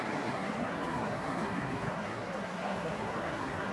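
Steady street traffic noise: a continuous even rumble and hiss with no distinct events.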